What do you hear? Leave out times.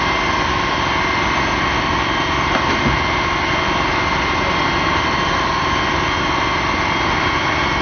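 Rear-load garbage truck's engine running steadily with a thin whine.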